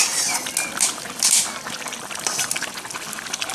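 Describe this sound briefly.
Fish curry boiling hard in a kadai over a wood fire, bubbling and spitting in quick crackles, while a metal spatula stirs it.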